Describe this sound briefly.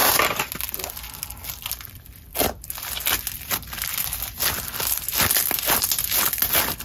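Play-Doh Foam Sparklers foam bead slime being stretched, squeezed and squished by hand, giving dense, irregular crunchy crackles from the foam beads.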